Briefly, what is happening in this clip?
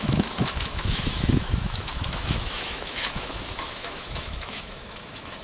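Garden-scale locotractor running along its track on transformer power, its petrol engine not started, with scattered clicks and knocks.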